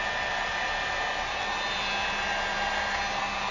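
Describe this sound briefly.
Electric heat gun running steadily, its fan blowing hot air with a low hum, heating the brittle plastic tabs of a transmission wiring-harness connector to soften them.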